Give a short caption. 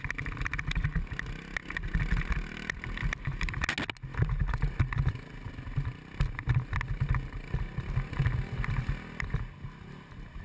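Enduro motorcycle engine running at changing throttle on a rough, rocky downhill trail, heard from the bike itself, with its loudness jumping up and down over the bumps.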